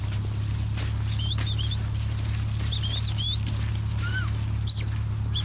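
Small birds chirping: short high calls, mostly in twos and threes, scattered through, over a steady low rumble.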